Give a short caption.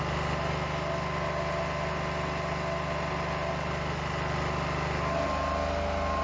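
Old 6 kW diesel generator running steadily while it powers an inverter stick welder.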